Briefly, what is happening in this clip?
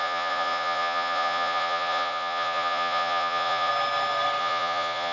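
Router spindle on a homebuilt CNC machine running steadily while it raster-carves a wooden sign, a continuous motor whine with several steady tones.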